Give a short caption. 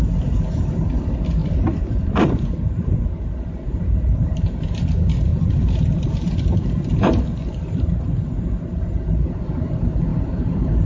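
Car running along at a steady speed on a wet road, heard from inside the cabin: a steady low engine and tyre rumble.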